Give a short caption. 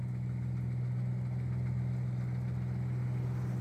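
Tracked rice combine harvester running steadily as it harvests, its engine and threshing machinery giving an unbroken low hum.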